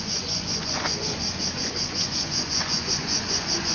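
Insect chirping in a rapid, even pulse, about six chirps a second.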